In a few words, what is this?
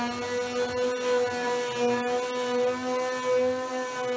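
multi-tool sander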